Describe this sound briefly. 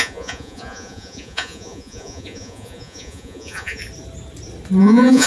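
Scattered light clicks and clinks of dishes and utensils as a bowl of menudo is garnished, with a few faint bird chirps.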